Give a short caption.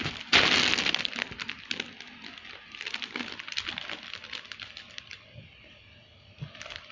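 Close rustling and crackling of bedding and handling noise against the phone microphone.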